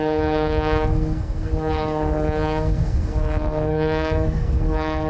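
Aerobatic plane's propeller and engine note coming and going in about four surges as the plane tumbles and rolls overhead, with wind buffeting the microphone underneath.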